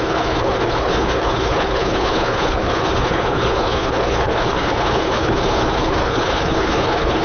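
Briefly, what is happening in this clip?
Ural Retro sidecar motorcycle's flat-twin engine running steadily at cruising speed. Heavy wind and tyre noise from the road lie over it.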